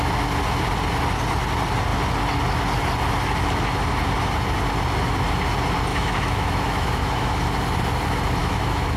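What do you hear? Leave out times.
Heavy diesel engine of a dump truck running steadily under load as its hydraulic hoist tips the bed, with the bulldozer's diesel running alongside.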